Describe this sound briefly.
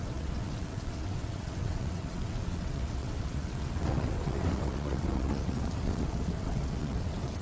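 Thunderstorm.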